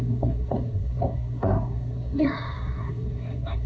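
A child chewing food in a soft rhythm of about three bites a second, broken about one and a half seconds in by a single sharp knock, the loudest sound; soft whispered, breathy speech sounds follow.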